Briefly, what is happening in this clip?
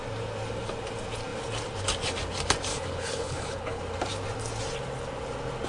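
Fillet knife working through a thick golden tilefish fillet on a cleaning table: soft slicing and rubbing with a few light taps, over a faint steady hum.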